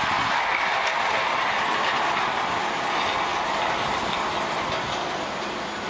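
Automated guideway transit prototype car rolling in toward the platform, a steady mechanical running noise of the vehicle on its guideway that eases a little in the last couple of seconds as it slows to arrive.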